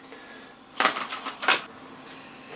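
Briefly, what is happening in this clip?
Small steel parts clicking and rattling as they are handled and picked from a plastic parts tub.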